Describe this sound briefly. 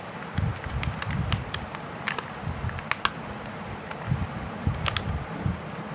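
A sheet of A4 paper handled and folded into a boat: irregular crinkles and sharp crackles as it is creased and pulled open, with a few low thumps, over a steady background hiss.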